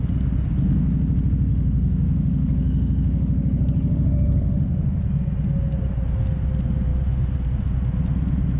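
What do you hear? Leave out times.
Motorcycle engine running at low speed as the bike rolls slowly: a steady low rumble with a fast, even firing pulse.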